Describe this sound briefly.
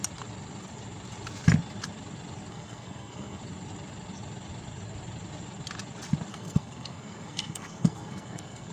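Scattered small metal clicks and clinks as the bearing cover and aluminium end shield of a stand fan motor are handled and fitted together, over a steady low background hum.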